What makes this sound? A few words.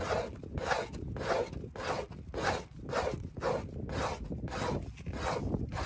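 hide scraper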